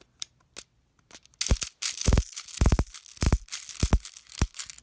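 Clear plastic airsoft speed loader pumped against a pistol magazine: a run of about eight sharp plastic clacks starting about one and a half seconds in, as BBs are pushed into the magazine until it is full.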